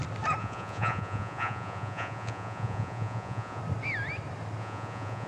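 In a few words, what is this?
dog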